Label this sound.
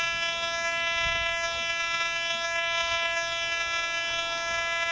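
metal detector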